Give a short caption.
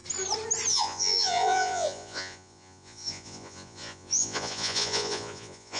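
Border terrier whining and yelping in high, sliding cries.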